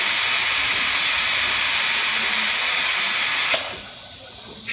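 Air-operated Mighty Vac vacuum pump running on compressed air with a steady loud hiss, drawing vacuum on a sealed jar to suck the air out of hydraulic lifters and prime them with oil; the hiss cuts off abruptly about three and a half seconds in, followed by a faint click.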